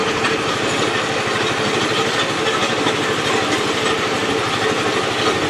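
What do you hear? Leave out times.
Brick-crushing machine running steadily, belt-driven by its engine, rattling and crunching broken brick into chips.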